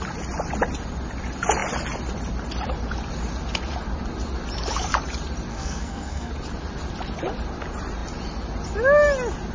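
Steady high-pitched drone of insects, with a few faint clicks scattered through it, and one short call that rises and falls in pitch about eight and a half seconds in.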